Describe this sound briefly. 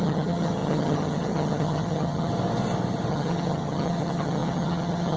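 Semi-truck engine and road noise heard from inside the cab while driving on the highway, a steady low drone.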